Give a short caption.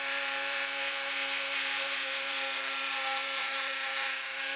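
Dremel rotary tool running at a steady high speed, a whine, its small sanding drum rubbing against the curved steel neck of a screwdriver shank to smooth it.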